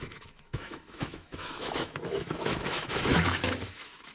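Cardboard box flaps being pulled open and crumpled brown packing paper rustling and crinkling as parts are unwrapped, with a few knocks along the way.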